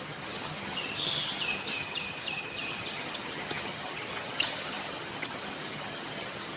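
A faint series of about six short, high-pitched animal calls, about three a second, followed a little later by a single sharp click.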